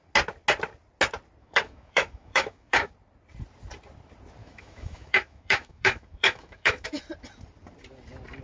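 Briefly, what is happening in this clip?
Hammering.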